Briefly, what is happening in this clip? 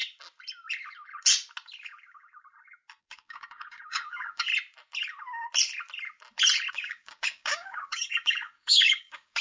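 Budgerigars chattering and warbling without pause, broken by frequent sharp, high chirps and squawks.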